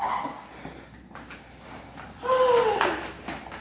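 A house door being unlocked and opened: a few short latch and lock clicks, then a single creak that falls in pitch as the door swings open.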